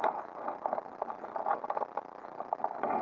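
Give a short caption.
Close handling noise of fly line and reel: irregular clicks, rubs and scrapes as line is pulled off the reel and handled.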